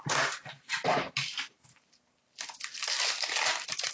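Hockey card packaging being torn open and crinkled: short ripping and rustling bursts, then a longer stretch of crinkling about three seconds in.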